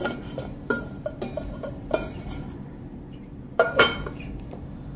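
Spoon clinking and knocking against a bowl and plate while stuffing is spooned out: a run of light knocks, with the loudest two close together about four seconds in.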